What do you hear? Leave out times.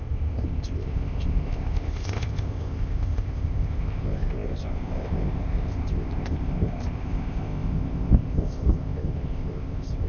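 Wind buffeting the microphone as a steady low rumble, with passing road traffic.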